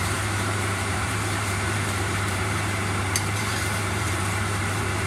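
Steady low hum with an even hiss beneath it, and one light metal tap about three seconds in, from the spatula against the brass kadhai as the masala is stirred.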